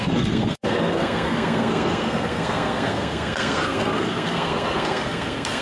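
Open-air ground ambience with faint distant voices, and a single sharp crack of a cricket bat striking the ball about three and a half seconds in.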